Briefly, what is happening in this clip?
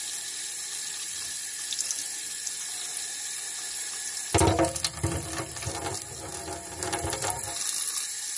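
Tap water splashing onto a small piece of ceramic diesel particulate filter held in tongs in a sink, back-flushing loosened ash out of its channels.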